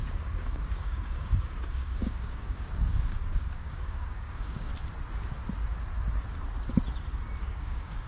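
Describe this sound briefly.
Steady, high-pitched chorus of insects, with a low rumble underneath and a few scattered faint knocks.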